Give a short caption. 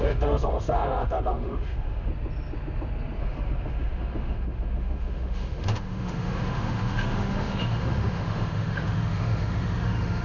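Tractor engine running steadily.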